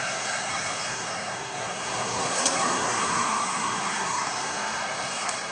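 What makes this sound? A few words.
vehicle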